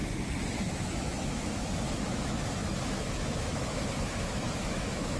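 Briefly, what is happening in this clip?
Water rushing over a small rocky waterfall and down a stream, a steady, even rush.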